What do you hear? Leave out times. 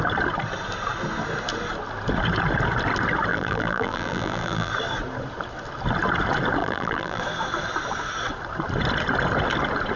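Scuba diver breathing through a regulator underwater: a hiss on each inhale.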